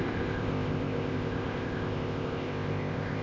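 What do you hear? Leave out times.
Steady, loud machine hum: a few held low tones over a rushing noise.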